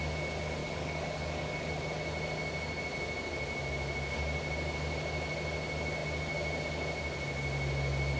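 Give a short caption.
Crawler crane's engine running steadily while it holds concrete sheet piles.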